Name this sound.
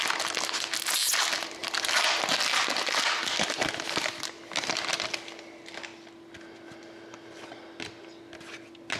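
card pack wrapper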